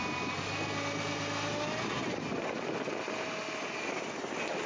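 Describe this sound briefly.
Rock crawler buggy's engine working under load as it climbs a steep rock face. It is held at steady revs for stretches.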